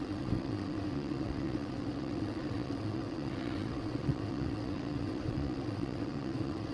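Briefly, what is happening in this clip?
Steady low mechanical hum, with a couple of faint knocks.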